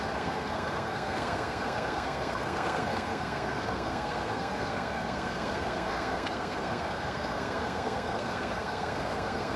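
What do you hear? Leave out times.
Shallow river water rushing steadily over rapids and rocks, an even unbroken rush.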